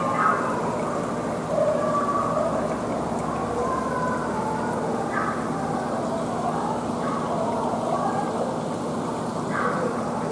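Room ambience: a steady low hum with faint, indistinct voices of people talking at a distance.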